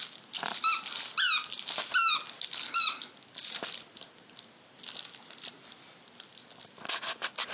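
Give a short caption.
A dog chewing a squeaky toy.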